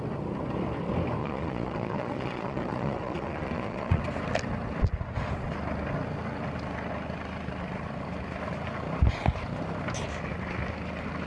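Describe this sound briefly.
Gasoline engine of a 111-inch Aeroplus Edge RC aerobatic plane (GP 123 with rear-exit canister mufflers) running at low throttle.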